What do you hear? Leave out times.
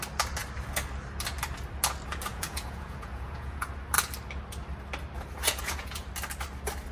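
Irregular sharp clicks and snaps of hands working a jackfruit branch to prepare it for air-layering, coming in quick clusters with short pauses between.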